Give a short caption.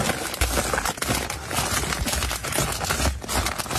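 Close-up handling sounds of restocking: plastic-wrapped tissue packs and bagged items rustling and crinkling as they are pushed and set into place, with scattered light knocks and scrapes.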